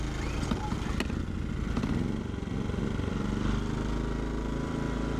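Small four-stroke Westinghouse inverter generators running steadily. About one and a half seconds in, a second engine note comes in and slowly rises in pitch as the other generator is switched on and settles.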